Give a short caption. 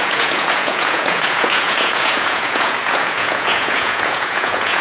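Applause from a class of taekwondo students clapping together.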